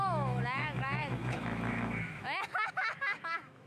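Heavy diesel machinery engine running steadily under excited voices, its low hum cutting off about two seconds in.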